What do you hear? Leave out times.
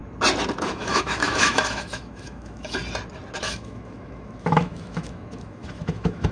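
Metal bicycle chain being lifted out of a stainless-steel ultrasonic cleaner tank.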